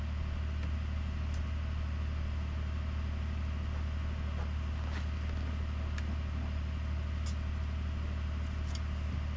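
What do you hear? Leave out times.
Ford F-150 PowerBoost's 3.5-litre twin-turbo V6 idling steadily during a cold start at about −21 °C, still warming up before the hybrid system lets it shut off. A few faint ticks and scrapes come through now and then as snow is brushed off a vehicle.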